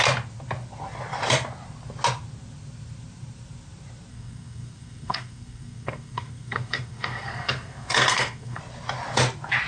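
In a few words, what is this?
slides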